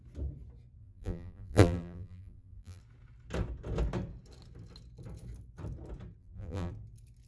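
Steel electrical panel door being shut with a sharp loud thunk about one and a half seconds in, then a bunch of keys jangling and clicking as a key is put into the door's cam lock and turned to lock it.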